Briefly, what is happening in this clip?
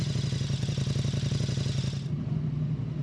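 KTM 1290 Super Duke R's V-twin with an Akrapovič exhaust, revved at a standstill.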